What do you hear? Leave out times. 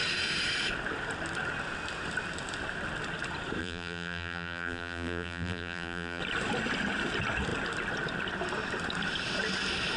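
Scuba regulator breathing heard underwater.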